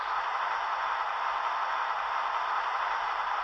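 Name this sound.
model locomotive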